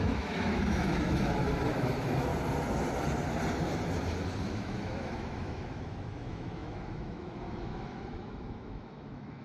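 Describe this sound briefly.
Twin-engine jet airliner passing low overhead.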